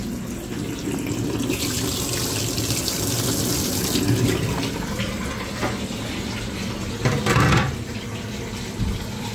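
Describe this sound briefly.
Tap running steadily into a sink, opened to draw hot water from the boiler.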